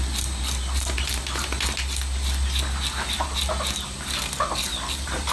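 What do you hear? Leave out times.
Knife scraping the scales off a milkfish (bangus): quick, irregular scrapes and clicks as the blade is worked along the fish.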